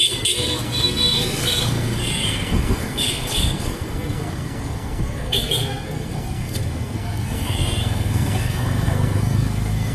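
Street traffic: a steady low engine rumble, broken by several short high-pitched horn beeps, with voices.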